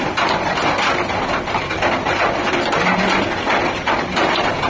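Close-up mouth sounds of eating rice and curry by hand: irregular wet chewing and lip smacks, with a short low hum about three seconds in.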